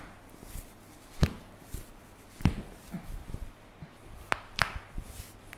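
Thoracic spine joints cracking under a chiropractor's downward hand thrusts on the upper back: about five sharp pops spread over a few seconds, picked up close by a lapel microphone clipped to the patient's back.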